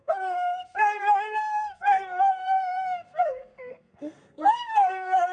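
A man imitating a dog fighting a cat with only his mouth: a string of long, drawn-out wavering cries, each held near one pitch, broken by a few short yelps about halfway through.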